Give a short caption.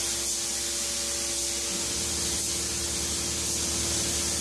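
Compressed-air gravity-feed spray gun hissing steadily as it sprays paint onto a kitchen cabinet.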